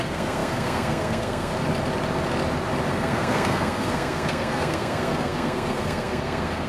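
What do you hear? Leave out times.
Interior noise of a Scania N230UD double-decker bus on the move, heard from the upper deck.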